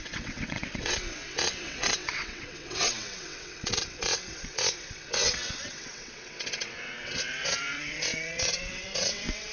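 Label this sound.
moped engine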